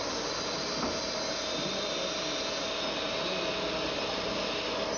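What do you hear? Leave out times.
Traub A25 automatic lathe running while turning a valve guide: a steady machine noise with a constant hum.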